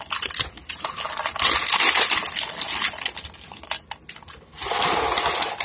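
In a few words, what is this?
crinkling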